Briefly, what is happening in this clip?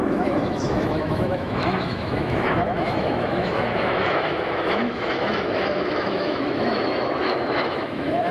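Jet aircraft flying a formation display pass, their engines making a steady, continuous noise, with voices audible beneath it.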